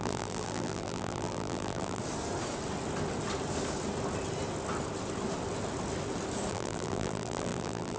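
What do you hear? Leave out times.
Pillow-type flow-wrapping packaging machine running steadily: continuous mechanical noise with a faint steady hum.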